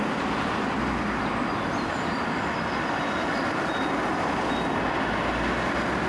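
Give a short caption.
A thin, steady high-pitched whistle tone, with a slightly lower tone beeping on and off in short dashes: a high-pitched oscillating whistle from an unidentified source.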